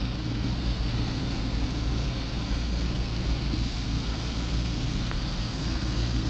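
Raw meats, pork belly among them, sizzling on a table-top barbecue grill: a steady hiss over a constant low drone.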